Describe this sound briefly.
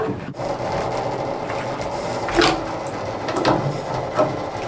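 Clicks, taps and scrapes of a chrome wall-mounted mixer tap and its metal fittings being handled and fitted.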